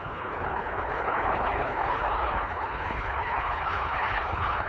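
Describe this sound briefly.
Airbus A330-300 jet airliner landing.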